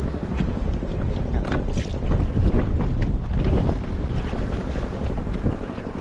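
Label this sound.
wind and water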